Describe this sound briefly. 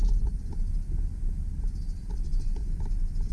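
2001 Chevrolet Silverado 2500 work truck being driven, with its engine running under a constant low road rumble.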